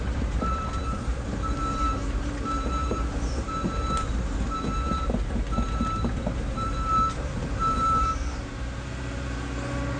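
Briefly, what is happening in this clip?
Heavy diesel engine running under load with a backup alarm beeping at an even pace.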